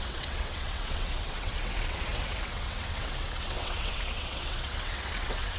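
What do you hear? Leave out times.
Wind rushing over the microphone: a steady hiss with a flickering low rumble. Leafy shrubs rustle against it as hands push through them.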